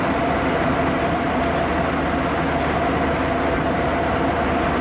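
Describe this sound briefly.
Cabin noise inside an Airbus A320-232 in flight: a steady rush of air and the drone of its IAE V2500 turbofan engines.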